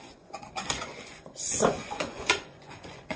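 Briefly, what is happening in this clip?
Cardboard shipping box being handled: the flaps and the folded card insert scrape and rub against each other in irregular strokes.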